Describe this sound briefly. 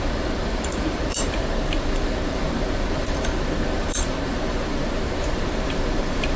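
Scattered computer mouse clicks, about eight in all and three of them louder, over a faint steady background hum.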